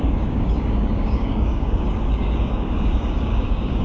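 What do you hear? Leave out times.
A train passing along the track.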